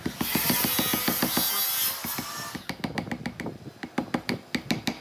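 A woodworking power tool runs for about two and a half seconds, then stops and gives way to a series of sharp knocks and taps on wood, several a second.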